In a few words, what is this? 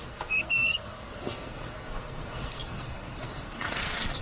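zebra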